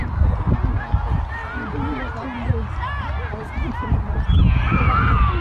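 Repeated short honking bird calls, with wind rumbling on the microphone.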